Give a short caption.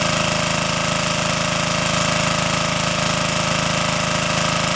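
Engine-driven water pump running steadily as it sucks water out of a pond.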